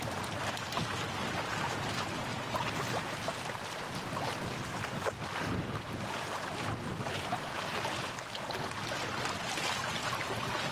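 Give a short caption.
Wind buffeting the microphone over the steady wash of small waves on the bay shore.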